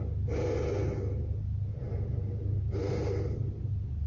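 A woman breathing audibly while holding a yoga boat pose: two slow breaths, one about half a second in and one about three seconds in, over a faint steady low hum.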